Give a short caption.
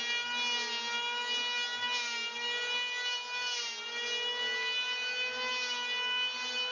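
Stanley STL630 750 W electric hand planer running at full speed, a steady high whine, its spinning cutter drum shaving the surface of a plastic cutting board at the shallowest depth setting.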